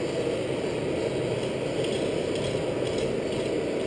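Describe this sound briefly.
Air blower of a coal forge running steadily, a constant hum with one held tone, while the fire is worked. A few light metallic clinks of tongs sound here and there.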